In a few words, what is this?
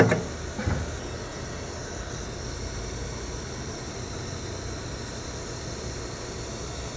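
CNC spindle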